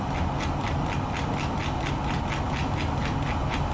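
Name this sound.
clicking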